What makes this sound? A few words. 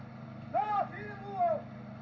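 lament singing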